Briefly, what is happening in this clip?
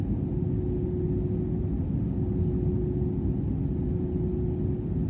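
Steady cabin noise of an Airbus A320-232 in flight, heard from a window seat over the wing: a low rumble of airflow and its two IAE V2527-A5 engines.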